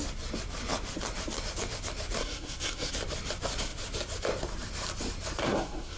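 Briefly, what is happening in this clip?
Gerber Principle knife blade slicing and sawing through denim: a faint run of short scraping strokes.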